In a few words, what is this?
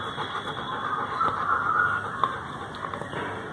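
toothbrush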